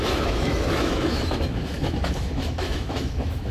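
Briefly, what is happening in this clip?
Passenger train running along the track, heard from on board: wheels clicking over rail joints over a steady rumble and rattle of the carriages.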